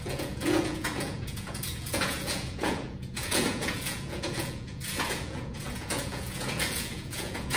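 Metal parabolic louver grid being fitted into a 2x2 fluorescent troffer's door frame: a string of irregular light clicks, knocks and rattles of thin sheet metal.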